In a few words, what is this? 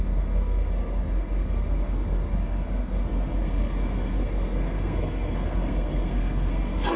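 diesel locomotive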